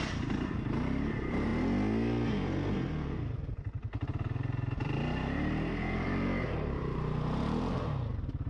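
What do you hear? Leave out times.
Four-wheeler (ATV) engine running, revved up and back down several times in repeated surges between spells of lower running.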